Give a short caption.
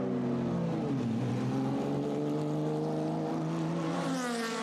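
Porsche 996 GT3 race car's flat-six engine pulling away at low revs.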